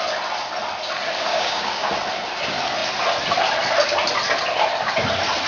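Steady trickling of water in a limestone cave, with the faint shuffle of a tour group's footsteps on the walkway.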